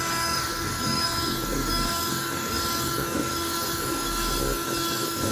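Milwaukee M18 cordless drill running at a steady speed, drilling a hole through a plastic body panel with a steady whine.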